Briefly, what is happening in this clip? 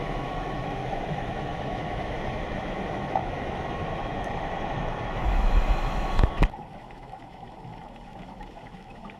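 Steady, muffled drone of a boat motor carried through the water, with faint whining tones over a dense hiss.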